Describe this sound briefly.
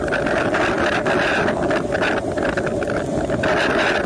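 Storm wind and rain, with cars driving through standing water on the wet road, their tyres hissing and throwing up spray.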